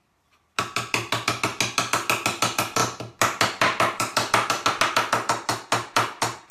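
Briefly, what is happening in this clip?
Small hand-held power tool working wood.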